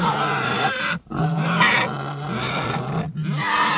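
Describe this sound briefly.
Domestic pigs grunting and squealing in a long run of calls.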